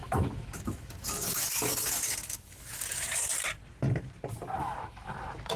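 Metal pieces clinking and knocking as they are handled, with a few sharp knocks and two longer hissing, scraping stretches about one and two and a half seconds in.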